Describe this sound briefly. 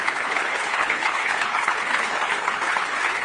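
Concert-hall audience applauding steadily: dense, even clapping from many hands.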